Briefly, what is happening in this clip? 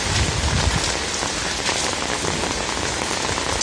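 Steady rain falling.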